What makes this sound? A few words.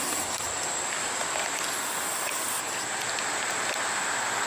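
street ambience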